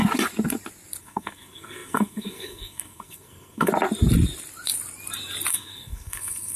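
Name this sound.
fish flapping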